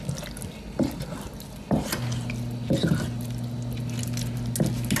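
Wooden spoon stirring a thick, creamy pot pie filling in a stainless steel saucepan: soft squishing with a handful of sharp knocks of the spoon against the pan. A faint steady hum comes in about two seconds in and stops near the end.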